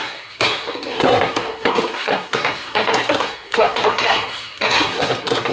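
Irregular plastic clicks and knocks, two or three a second, from handling the scanner unit of an HP 2515 all-in-one printer while its flex cable is plugged in underneath.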